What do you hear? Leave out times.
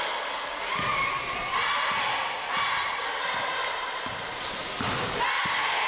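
Basketball bouncing on a gym floor at irregular moments during play, over a steady mix of players' and spectators' voices.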